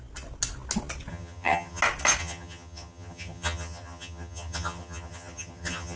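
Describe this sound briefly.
Eating sounds: chewing and mouth noises of people eating biryani by hand.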